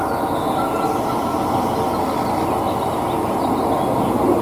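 Steady low background rumble with no breaks, with a few faint high chirps from small birds over it.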